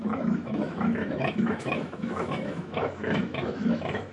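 Pigs grunting in a steady run of short grunts, several a second.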